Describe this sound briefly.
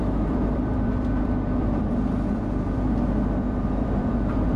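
Dennis Dart SLF Alexander Enviro 200 single-deck bus heard from inside, running hard at a steady speed: a loud, even engine drone with road and tyre noise and a steady hoover-like whine over it.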